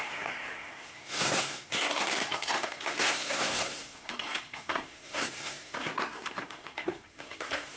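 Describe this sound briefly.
Plastic shopping bag and packaging rustling and crinkling in irregular bursts as hands rummage through them.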